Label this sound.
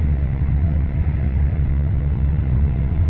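jet airliner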